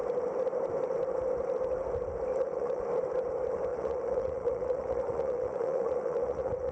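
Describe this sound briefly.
Steady, muffled rushing of river current recorded underwater, with an uneven low rumble beneath it.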